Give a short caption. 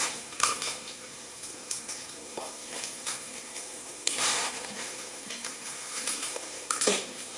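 A kitten batting a bent plastic drinking straw across a tile floor: scattered light clicks and short skidding scrapes.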